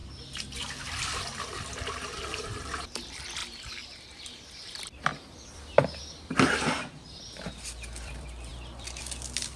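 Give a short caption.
Onions being peeled in a bowl and sliced with a knife on a wooden cutting board: scattered sharp knife clicks and knocks, rustling, and some wet, liquid handling sounds.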